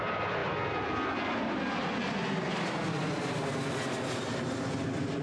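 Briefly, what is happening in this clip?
Jet airliner's engines running loud and steady as the plane climbs away overhead just after takeoff, with a slow sweeping whoosh in the tone as it passes.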